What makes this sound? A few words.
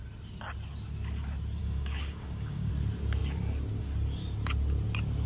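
spoon and bowl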